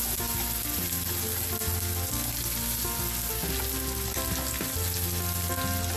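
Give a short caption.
Pieces of salted fish sizzling as they fry in a little oil in a pan, being browned, with occasional light clicks of a spatula pushing them around.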